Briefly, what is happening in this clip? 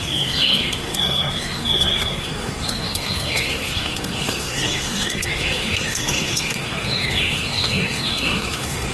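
Birds chirping and singing throughout, with short gliding calls repeated over and over. Many small ticks and scratches run along with them, fitting flower chafer beetles' claws clicking on a plastic tray.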